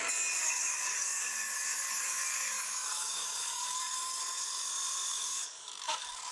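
Cordless 18-volt DeWalt circular saw ripping through half-inch plywood, a steady high-pitched cutting whine. The cut ends about five and a half seconds in and the sound drops away, followed by a sharp knock.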